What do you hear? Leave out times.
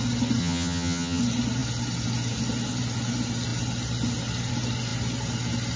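Bathroom sink tap running steadily into the basin while a clay face mask is washed off with a washcloth, over a steady low hum.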